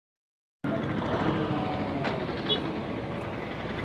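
Busy roadside street noise, mostly traffic with a mix of distant voices, starting abruptly about a second in. There is a sharp click near the middle.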